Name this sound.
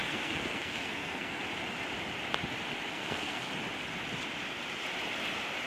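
ocean waves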